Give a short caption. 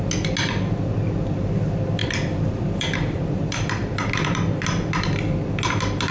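A metal teaspoon stirring yogurt dressing in a glass gravy boat, clinking against the glass at irregular moments, sometimes in quick runs of clinks, over a steady low hum.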